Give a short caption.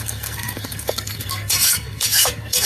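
Metal spatula scraping and clanking against a metal kadhai as cooked dalma is scraped out into a steel bowl.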